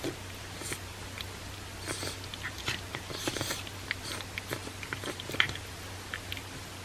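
A congested cat licking a churu puree treat off a paper plate: irregular wet licking and smacking clicks, over a low steady hum.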